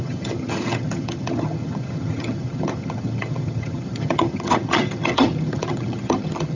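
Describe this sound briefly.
Hands working an intercom antenna into the gap between a motorcycle helmet's shell and its foam lining. The plastic and padded fabric give scattered rustling and scraping with a few sharp clicks, over a faint steady low hum.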